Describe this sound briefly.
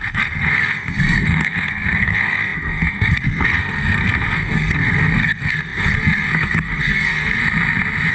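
Snowboard sliding and carving over packed snow, heard through a camera mounted on the board: a continuous scraping rumble that swells and eases with the turns, with some wind noise on the microphone.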